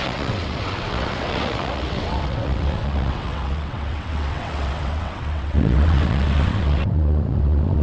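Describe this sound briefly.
Boat engine running with a low, steady rumble, under wind on the microphone and rushing water, in several clips joined by abrupt cuts.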